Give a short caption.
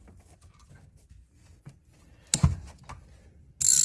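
Socket ratchet wrench loosening the bolts of a Laycock D-type overdrive's filter-housing cover plate: faint scattered clicks.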